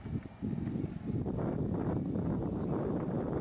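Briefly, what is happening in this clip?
Wind buffeting the microphone as a low, uneven rumble.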